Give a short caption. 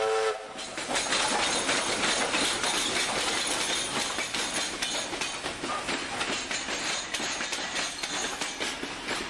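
NSW 36 class steam locomotive 3642 working a train.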